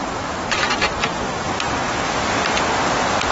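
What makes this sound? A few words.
clicks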